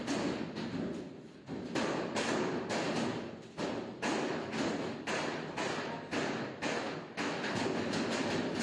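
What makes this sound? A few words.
dough kneading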